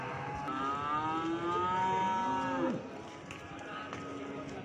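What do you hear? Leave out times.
Several cattle mooing.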